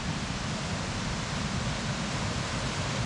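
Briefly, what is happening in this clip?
Rushing water of a waterfall on Portage Brook, a steady hiss that grows gradually louder as the falls come closer.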